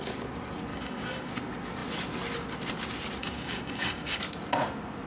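Rustling and light clicks of a nylon drawstring pouch being pulled open and a Fotopro flexible tripod with jointed plastic legs slid out of it by hand, then one sharp knock about four and a half seconds in as the tripod comes down on the table.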